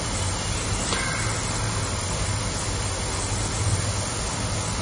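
A panful of freshly dropped rice-and-semolina snack pieces deep-frying in hot oil: the steady hiss and sizzle of bubbling oil.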